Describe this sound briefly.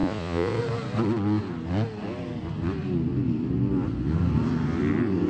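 Yamaha motocross bikes ridden hard, their engines revving up and dropping off over and over with throttle and gear changes.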